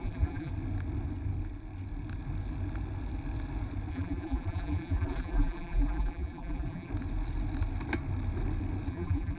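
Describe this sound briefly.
Steady wind rumble on the microphone of a camera riding on a road bike, mixed with tyre and road noise, with a few faint clicks.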